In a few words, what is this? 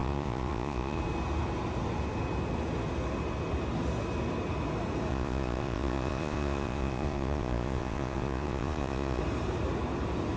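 airliner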